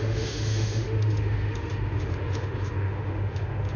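A steady low hum with a few faint ticks, and no engine cranking: the fire truck's starter does not turn over when the key is tried, because the battery master disconnect is still off.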